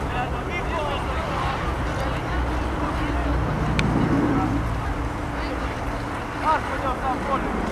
Lithuania, Utena, public skating rink
public skating rink in our town